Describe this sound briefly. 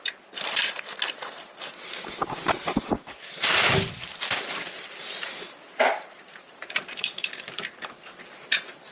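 Close-up handling of toilet flange hardware: scattered small clicks and scrapes of brass closet bolts and plastic retaining washers being fitted to a metal toilet flange.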